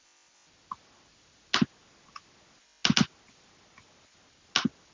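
A few sharp computer clicks with silence between them: a faint one, a single click, a quick double click about three seconds in, and one more near the end, made while opening a video in QuickTime Player on a Mac.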